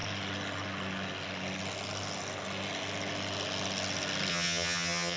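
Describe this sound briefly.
Tractor engine running steadily at low speed.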